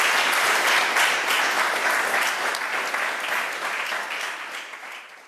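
Audience applauding at the end of a lecture, thinning out and fading away, then cut off near the end.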